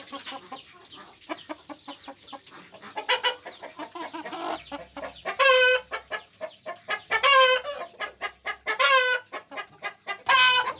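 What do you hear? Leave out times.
Chickens clucking.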